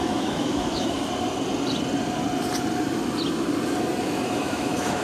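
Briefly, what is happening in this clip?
Electric inflation blower of a Little Tikes bouncy castle running steadily, a constant whir with a faint steady hum, pushing continuous air into the bouncer to keep it inflated.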